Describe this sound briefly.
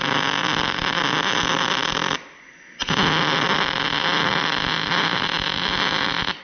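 MIG welder arcing on the spider gears of a Land Rover rear differential in seven runs of steady crackle, each broken by a short pause. The gears are being welded solid to lock the rear diff.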